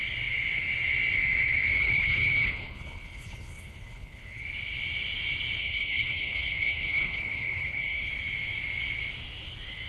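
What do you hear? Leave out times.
Night insects trilling.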